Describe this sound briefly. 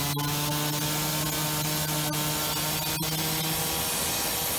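Gas-powered cut-off saw running at speed as its blade grinds through a red clay brick.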